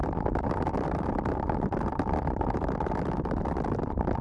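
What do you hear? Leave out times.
Steady wind rumble on an action camera's microphone from riding a mountain bike at about 35 km/h, mixed with the tyres rolling over a dirt road. The noise is even throughout, with no breaks.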